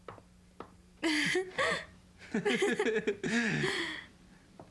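Two short stretches of speech, with a few faint clicks and knocks around them.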